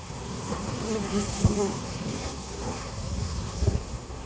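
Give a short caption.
Honey bees buzzing over an open hive, with single bees flying close past so that the buzz swells and bends up and down in pitch again and again.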